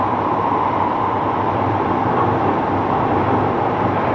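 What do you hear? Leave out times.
Kobe City Subway 6000-series electric train running.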